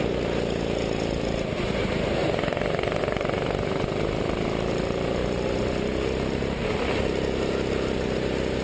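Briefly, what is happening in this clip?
Go-kart engine heard from on board, running hard with its revs rising on the straights and falling away into the corners, over and over.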